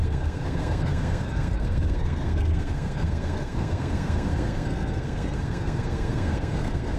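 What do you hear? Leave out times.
Inside a bus travelling on the interstate.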